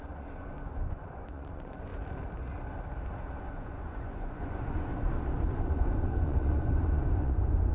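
Falcon 9 first stage's nine Merlin engines during ascent: a deep, rough rocket roar that grows louder about five seconds in.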